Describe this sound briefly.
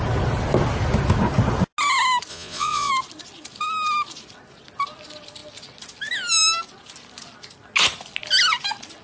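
Otter pup calling with repeated high-pitched squeaking chirps. Most of them fall in pitch, and a few are longer with a wavering tone.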